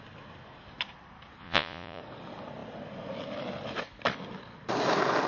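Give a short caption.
Skateboard wheels rolling on concrete and asphalt, a steady rough rolling noise that drops out and comes back a few times, broken by several sharp clacks of the board popping and landing.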